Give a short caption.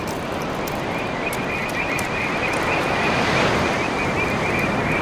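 Tidal mudflat ambience.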